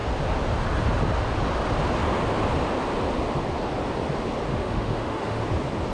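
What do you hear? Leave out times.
Ocean surf washing steadily on a sandy beach, with wind buffeting the microphone.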